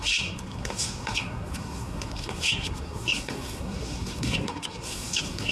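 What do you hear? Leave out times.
Pickleball paddles striking a hard plastic pickleball during a rally.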